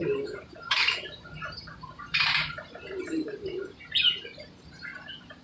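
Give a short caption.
Budgerigars calling.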